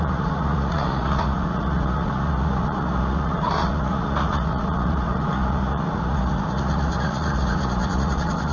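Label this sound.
electrical hum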